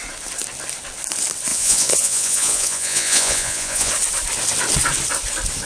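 Norwegian Elkhound panting, with footsteps and rustling in dry grass.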